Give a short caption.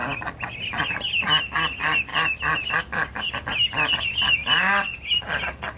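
Ducks calling: half-grown ducklings with an adult duck.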